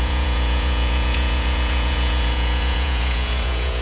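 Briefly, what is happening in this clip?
Sachet counting machine running: its rotary bowl feeder and conveyor motors give a steady hum with several steady tones.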